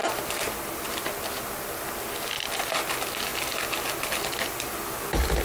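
Scissors snipping and the plastic of a sealed mailer package crackling as it is cut and pulled open, in scattered sharp clicks, with a dull thump a little after four and a half seconds in.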